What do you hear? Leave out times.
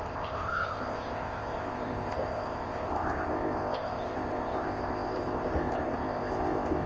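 A steady high-pitched insect drone with a low hum underneath.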